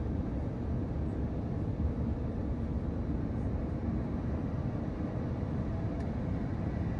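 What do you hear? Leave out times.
Steady rumble of an Airbus A350 in flight heard from inside the cabin: engine and airflow noise on the approach to landing.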